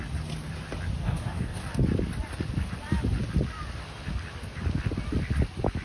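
A flock of white domestic ducks and mallards quacking: short, low calls in repeated clusters, the loudest about two seconds in.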